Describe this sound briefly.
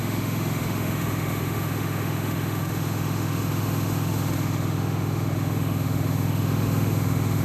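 Wood-Mizer LT15 portable sawmill's air-cooled gasoline engine running steadily just after a cold start in below-freezing air, the first start of the day after sitting unused for two days.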